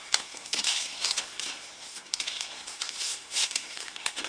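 Wrapping paper crinkling and tearing in irregular crackles as a dog chews and pulls at a gift-wrapped present.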